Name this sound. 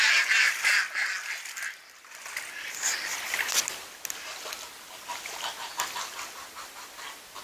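goose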